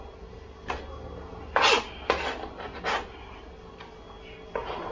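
Kitchen knife scraping chopped scallion and onion across a plastic cutting board and into a bowl: about five short scrapes, the loudest about two seconds in.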